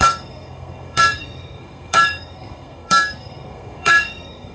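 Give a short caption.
Hand hammer striking a red-hot rail spike on a steel anvil, each blow ringing with a few clear metallic tones.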